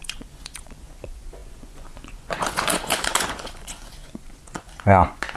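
Someone chewing a soft gummy candy, with small wet mouth clicks. About halfway through comes a short rustle of the plastic candy bag.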